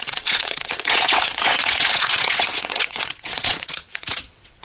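Foil wrapper of a 2021 Playoff football card pack being torn open and crinkled by hand: a dense crackling rustle for about two and a half seconds, then lighter scattered rustles as the cards come out.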